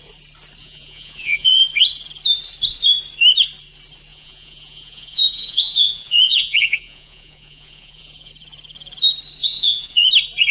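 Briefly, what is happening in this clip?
Oriental magpie-robin (kacer) singing.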